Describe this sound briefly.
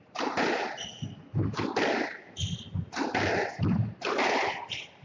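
Squash rally: the ball cracking off rackets and the court walls again and again, each hit ringing in the enclosed court, with short squeaks of court shoes on the wooden floor between the shots.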